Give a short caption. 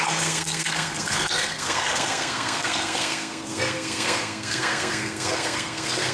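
Cooking-pot clatter and liquid noise from a pan on the stove, over a steady low hum.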